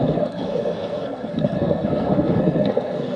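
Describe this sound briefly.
Scuba diver breathing through a regulator underwater.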